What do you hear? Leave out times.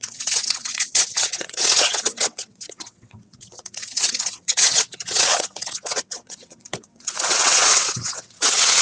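Foil wrappers of Bowman Chrome baseball card packs being torn open and crinkled by hand.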